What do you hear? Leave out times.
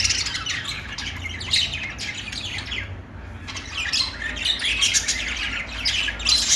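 A flock of caged budgerigars chattering, a continuous jumble of overlapping chirps and squawks.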